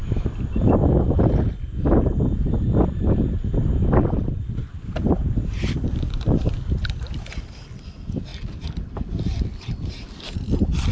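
Wind buffeting the microphone on an open boat, a loud uneven rumble, with water slapping against the drifting boat's hull in irregular surges.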